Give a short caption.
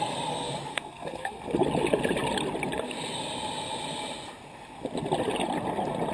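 Scuba diver breathing underwater through a regulator.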